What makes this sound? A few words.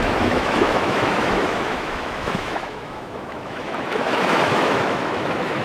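waves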